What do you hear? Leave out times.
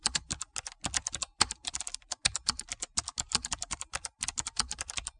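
Computer keyboard being typed on quickly and continuously: a dense run of sharp key clicks with a low thud under them, broken by a few brief pauses.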